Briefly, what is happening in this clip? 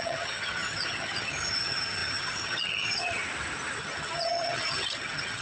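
Outdoor ambience of insects and birds.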